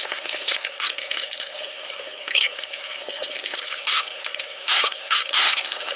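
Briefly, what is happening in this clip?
Electric sewing machine stitching a hem.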